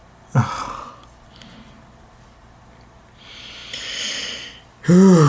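A man's exasperated breathing and vocalising: a short sharp exhale with a falling voice about half a second in, a long breathy exhale around three and a half seconds in, then a louder drawn-out hum that rises and falls in pitch near the end.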